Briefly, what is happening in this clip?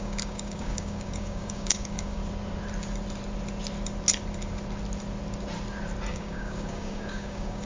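Metal knitting needles clicking against each other as stitches are worked.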